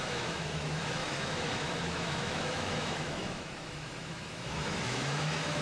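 Ford 4.6 V8 of a 2004 F-150 revved and held up in drive against the brake. It eases about three seconds in and rises again a second later. This is the load under which the rebuilt 4R75W transmission's forward clutch pressure drops toward zero instead of rising, pressure the mechanic says is escaping out of the forward clutch circuit.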